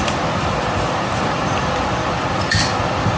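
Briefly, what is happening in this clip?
A few light clicks and taps from a quadcopter's carbon-fibre frame and small tools being handled on a work mat.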